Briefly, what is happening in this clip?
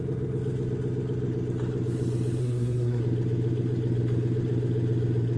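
A 2006 Lincoln LS V8 with a muffler delete (resonators and catalytic converter kept) idles through its dual exhaust, heard close to the tailpipes.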